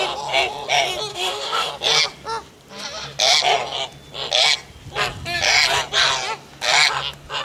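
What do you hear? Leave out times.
A flock of Kholmogory geese honking, many calls overlapping with hardly a pause.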